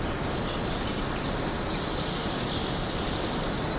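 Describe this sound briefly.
Steady outdoor nature ambience.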